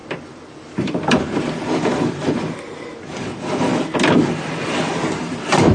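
The classic Mustang's quarter window glass sliding in its channel against new weather stripping, a rubbing, scraping sound that swells and fades over several seconds, with a short, louder squeak near the end.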